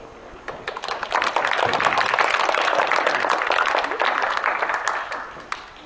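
Small audience clapping: applause starts about half a second in, builds quickly, then thins out and dies away near the end.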